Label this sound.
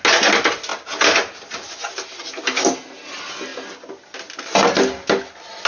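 plastic parts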